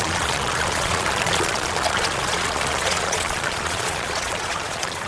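Water flowing and rippling over a rock, a steady rushing that slowly fades out.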